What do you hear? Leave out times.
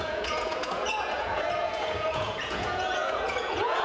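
Indoor floorball play in a sports hall: shoes squeaking on the court floor and players calling out, with light clacks of sticks and ball.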